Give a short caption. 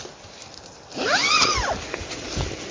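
The door zip of an Onetigris Cosmitto tent being pulled open.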